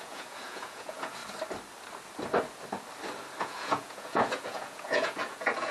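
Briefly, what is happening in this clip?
Rustling of paper packing and cardboard as parts are dug out of a box, with irregular knocks and clatters of items being handled.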